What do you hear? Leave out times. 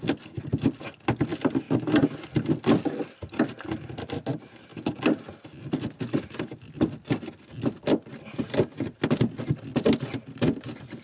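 Quick, repeated hand-tool strokes cutting and scraping at the OSB floor around an RV shower drain hole to enlarge it.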